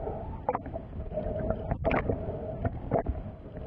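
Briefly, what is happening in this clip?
Underwater sound picked up by a camera in its housing.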